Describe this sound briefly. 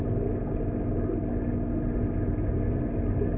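Steady machinery hum with several held droning tones over a low rumble, unchanging throughout.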